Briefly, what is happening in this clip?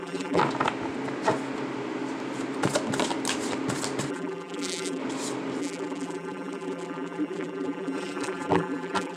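A tarot deck being shuffled by hand, with cards laid down on a tabletop.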